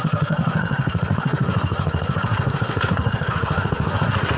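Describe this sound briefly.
Go-kart engine right behind the seat idling with a fast, even pulsing.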